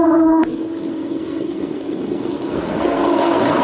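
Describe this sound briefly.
Traxxas UDR RC truck's brushless motor on 6S, geared 55/27, whining at a steady high pitch.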